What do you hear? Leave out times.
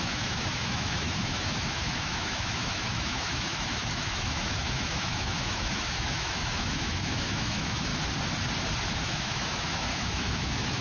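Heavy rain falling steadily.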